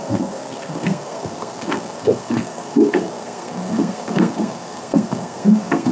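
Hands rubbing and massaging wet paint protection film on a car hood, with faint, short, irregular squeaks and rubs as slip fluid is worked under the film to break a hard tack line.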